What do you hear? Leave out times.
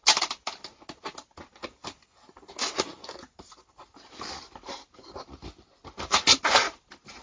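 A Boglin toy's cardboard box and packaging being handled and torn open: irregular crinkling, rustling and tearing with scattered sharp clicks.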